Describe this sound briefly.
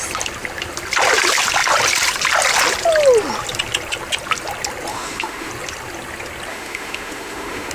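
Shallow stream water splashing and dripping as a freshwater mussel is lifted and rinsed by hand: a few bursts of splashing over a faint steady trickle.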